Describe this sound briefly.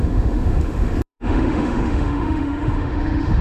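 A motor vehicle being driven: a steady engine note over road rumble, with the engine pitch stepping lower a couple of times.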